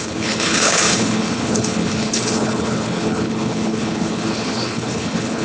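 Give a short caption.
A metal-band wristwatch being handled.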